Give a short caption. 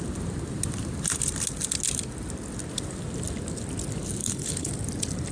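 Mussel shells crunching and crackling on a rocky mussel bed.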